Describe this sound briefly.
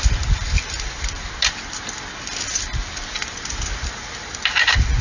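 Scattered small metallic clicks and clinks as a prosthetic leg's metal pylon and adapter are fitted and tightened with a hex key.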